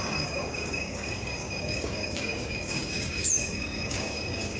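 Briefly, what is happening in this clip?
Insects droning steadily at a high pitch.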